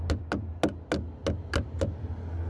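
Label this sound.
battery terminal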